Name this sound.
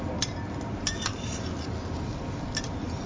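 kitchen torch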